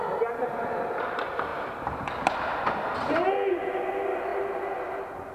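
Inline hockey players calling out to each other, with one held call about halfway through, in a large indoor sports hall. A couple of sharp clacks from sticks hitting the puck come in the first half.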